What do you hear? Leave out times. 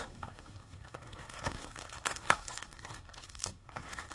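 Trading-card pack wrappers crinkling and tearing as packs are ripped open and handled, a run of short rustles and crackles.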